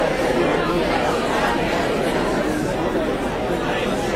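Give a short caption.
Many people talking at once, a steady background of indistinct chatter with no one voice standing out.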